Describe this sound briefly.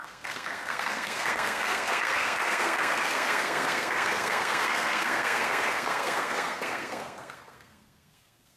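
Audience applauding.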